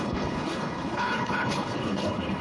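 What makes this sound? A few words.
vehicle horn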